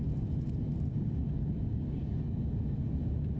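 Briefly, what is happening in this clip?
Steady low rumble of an Airbus A330 in flight, heard inside the passenger cabin.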